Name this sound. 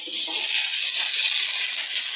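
sizzling oil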